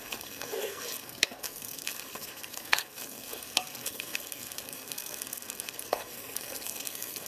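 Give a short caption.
Spinach and onion sizzling in oil in a pot as the spinach wilts down, stirred with a wooden spoon: a steady hiss with several sharp knocks of the spoon against the pot.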